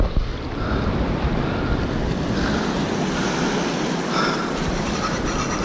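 Waves washing over a shallow reef, with wind buffeting the microphone. A single sharp click sounds just after the start.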